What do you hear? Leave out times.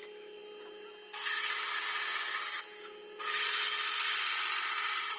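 Bandsaw cutting through a cherry and walnut hardwood block: a faint steady motor hum under the hiss of the blade in the wood.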